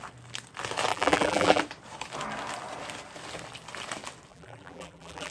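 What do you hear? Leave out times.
A USPS Priority Mail envelope being handled and slit open with a knife.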